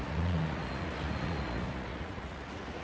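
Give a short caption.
Steady rumble of distant road traffic, with a low engine hum drifting in and out.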